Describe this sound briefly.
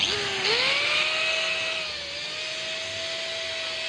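Electric angle grinder with a red abrasive fibre buffing wheel, running at speed and scrubbing rust off a small pistol part.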